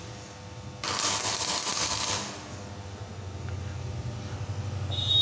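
Stick-welding arc crackling and hissing as a tack weld is laid across the root gap of a steel pipe butt joint; it stops about two seconds in. A low steady hum follows, with a brief high-pitched tone near the end.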